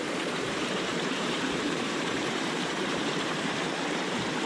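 Small creek rushing steadily over a short cascade of white water.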